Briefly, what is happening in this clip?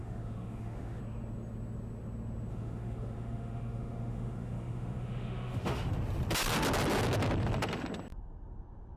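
Dash-cam recording of a car: a steady engine and road drone inside the cabin.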